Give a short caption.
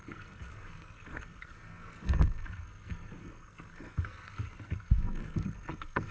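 Choppy water slapping and splashing against a sea kayak's hull, heard from the bow deck.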